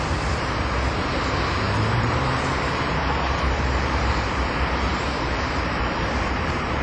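Steady low rumble and hiss of vehicle noise, with a faint rising hum about a second in.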